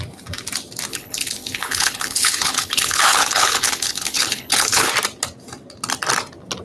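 A 2020 Bowman baseball card pack's foil wrapper being torn open and crinkled by hand. The crackle is loudest about three seconds in and stops about a second before the end.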